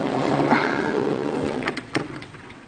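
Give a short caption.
A heavy vertically sliding chalkboard panel being pushed up with a long pole.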